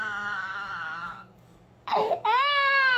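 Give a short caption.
Four-month-old baby crying during her vaccination shots.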